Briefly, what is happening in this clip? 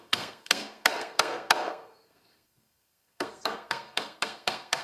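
Timber being hand-worked.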